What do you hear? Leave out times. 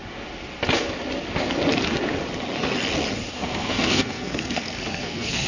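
Downhill mountain bikes riding a rough dirt trail: tyre noise and the rattle of the bikes over the ground, with sudden knocks and clatters several times. The sound changes abruptly a few times as the shots cut.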